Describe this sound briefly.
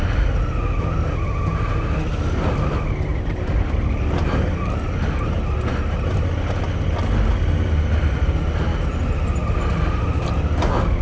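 Adventure motorcycle riding along a rough dirt track: a steady low engine rumble with a wavering whine over it, and a few knocks from the bumpy ground.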